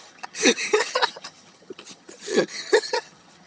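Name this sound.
laughter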